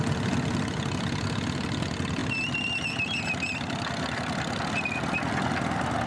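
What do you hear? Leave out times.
1951 Oliver OC-3 crawler tractor's four-cylinder engine running steadily at low speed as the crawler drives slowly across grass.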